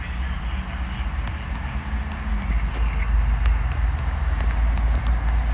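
A steady low rumble with a faint hum above it, and a few faint light ticks scattered through.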